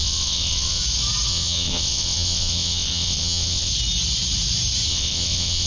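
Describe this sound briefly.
Steady, high-pitched chorus of insects such as crickets at dusk, with a low rumble underneath and a few faint clicks.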